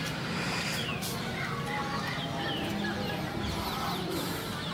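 Birds calling: a run of short, high, falling chirps over a steady low background.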